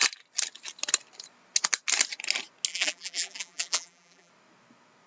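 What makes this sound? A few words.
trading cards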